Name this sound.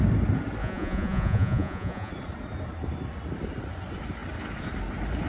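diesel engine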